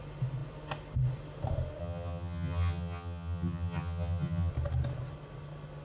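Typing on a computer keyboard: irregular keystrokes in short runs, the loudest a little over a second in.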